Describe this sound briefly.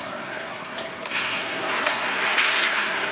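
Game noise in a large indoor hall: a steady noise with a few sharp knocks and clacks, like sticks or a puck striking, and a faint steady hum underneath.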